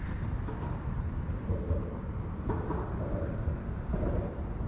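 Wind buffeting the microphone outdoors: a steady, uneven low rumble.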